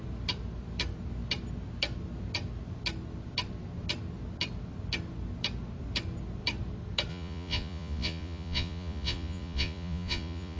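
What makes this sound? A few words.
clock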